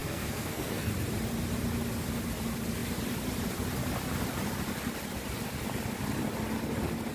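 Heavy rain pouring down, heard from a car driving along a streaming wet street: a steady, loud hiss of rain and water, with a faint steady low hum of the car underneath.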